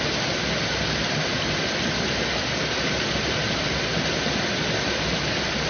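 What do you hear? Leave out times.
Small forest waterfall splashing down over rocks into a stream.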